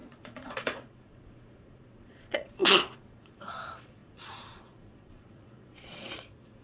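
A woman sneezes once, loudly, about two and a half seconds in, after a few short breaths in; a few softer breaths follow.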